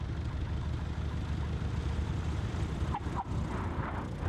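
Single-engine light aircraft's piston engine running at taxi power as a low-wing plane rolls past, a steady low drone.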